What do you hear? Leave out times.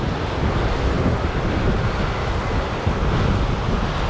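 Wind buffeting the microphone over the rumble of surf.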